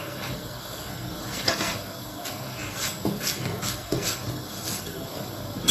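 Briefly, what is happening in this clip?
Kitchen knife cutting an apple into small cubes by hand over a bowl, with faint, irregular clicks and taps of the blade and cubes dropping into the batter.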